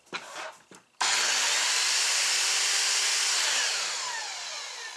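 Skil 10-inch sliding compound miter saw's motor starting about a second in and running loud and steady at full speed. Near the middle it is switched off and the blade coasts down, its whine falling in pitch as the noise fades.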